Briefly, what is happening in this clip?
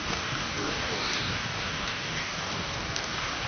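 Wood campfire burning, scattered sharp crackles and pops over a steady hiss.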